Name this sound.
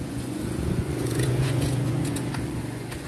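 engine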